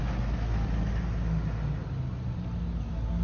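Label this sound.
car engine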